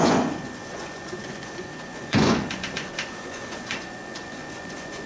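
Ship's corridor swing doors banging twice, about two seconds apart, each bang with a short ringing tail, followed by a couple of lighter knocks.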